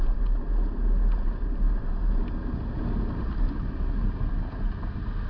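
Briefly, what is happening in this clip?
Off-road vehicle running along a dirt road.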